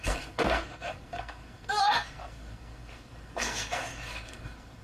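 A skateboard knocks twice on a carpeted floor, the second knock loud, as the board is popped and lands. About two seconds later comes a short wavering vocal sound, then some heavy breathing.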